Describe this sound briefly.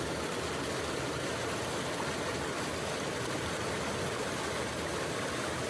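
Shallow river running fast over rock ledges and small rapids: a steady, even rush of water.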